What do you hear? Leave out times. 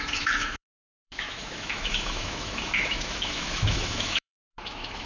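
Whole stripe-peeled eggplants deep-frying in a pot of hot oil.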